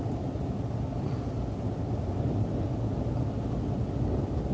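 Waves surging against a rock breakwall and washing over a flooded road, heard from inside a car as a steady low rumble that builds slightly toward the end.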